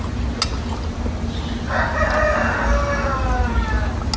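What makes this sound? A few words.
rooster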